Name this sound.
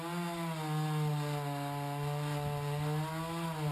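chainsaw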